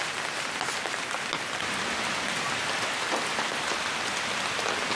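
Steady rain falling on a campsite tarp, with three sharp taps in the first second and a half.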